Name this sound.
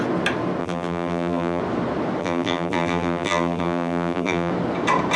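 metal parts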